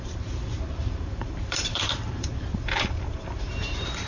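A few light clicks and taps of small plastic lock parts and a paintbrush being handled and set down on the workbench, over a low steady hum.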